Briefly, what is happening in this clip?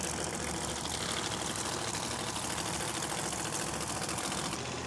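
Drag-race car engines running loud at the strip, revving with the pitch rising and falling as a car launches and pulls down the track. A steady drone follows.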